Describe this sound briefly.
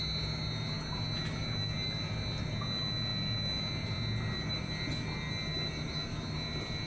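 Desktop single-screw extruder running: a steady machine hum and fan noise with a thin, constant high whine from its variable-frequency-driven motor.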